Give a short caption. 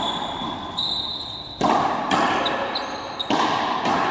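Frontenis rally.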